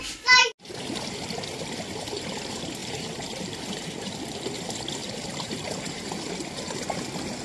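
Steady splashing of running water, starting abruptly about a second in after a brief child's voice.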